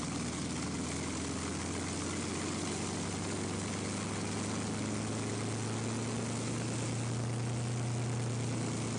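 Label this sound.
aircraft engine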